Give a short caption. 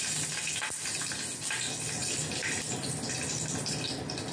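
Fresh curry leaves sizzling and crackling in hot oil in a small aluminium pan: the tempering (tadka) stage.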